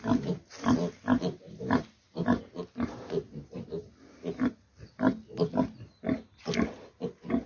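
Pigs grunting, a steady run of short grunts about twice a second.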